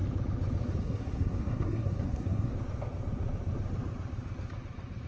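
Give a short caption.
Kawasaki VN2000's big V-twin engine running steadily while the motorcycle is ridden, a continuous low engine note with road noise over it.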